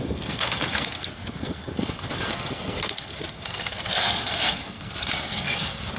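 A building being demolished: timber cracking and splintering in a series of irregular sharp cracks and crunches, loudest at the very start, over a steady low rumble.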